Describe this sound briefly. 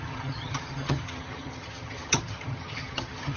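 Metal ladle clinking against a steel cooking pot while stirring syrup with kolang kaling and cassava: a few sharp, scattered clicks over a steady low hum.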